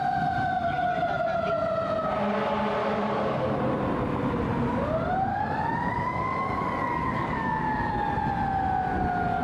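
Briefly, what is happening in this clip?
Fire engine siren wailing as the engine responds.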